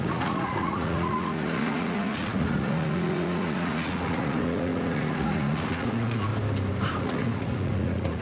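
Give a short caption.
Subaru Impreza WRX STI's turbocharged flat-four engine heard from inside the cabin.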